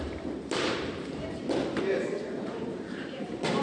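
Boxing gloves landing punches during sparring in a ring: three sharp thuds, a little under a second in, just before two seconds, and near the end.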